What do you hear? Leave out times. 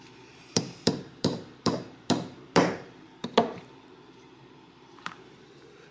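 Small hammer tapping on a punch to drive a pin out of a rusted Mauser C96 pistol frame: about eight single taps.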